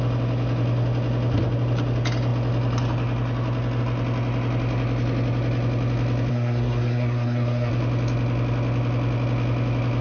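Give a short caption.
A running machine's steady low hum, with a few faint clicks and taps over it.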